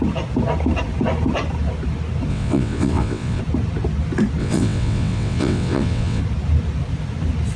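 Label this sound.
ride-on toy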